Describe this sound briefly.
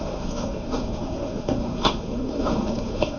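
Close-miked chewing of a mouthful of soft instant fried noodles.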